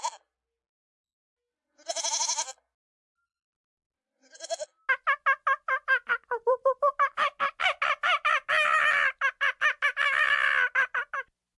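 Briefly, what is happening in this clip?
A series of separate animal calls with silent gaps between them.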